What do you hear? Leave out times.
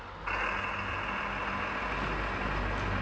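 Hydraulic pump of a radio-controlled MAN truck's loader crane whirring in stretches as the crane and grab bucket move.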